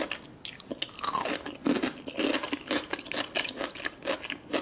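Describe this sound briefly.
Close-up eating sounds of Korean spicy instant noodles.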